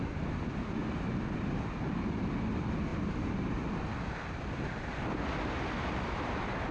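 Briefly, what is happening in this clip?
Wind rushing over the microphone and tyre and road noise from a car on the move.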